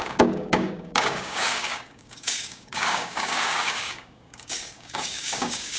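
Three quick hammer blows about a third of a second apart, breaking up clods of dry soil in a metal tray. They are followed by longer scraping and rubbing as hands crumble the soil and work it through a number 4 sieve.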